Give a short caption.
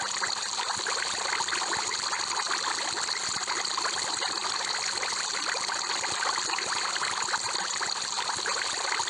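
Aquarium water trickling and bubbling steadily, with a constant hiss.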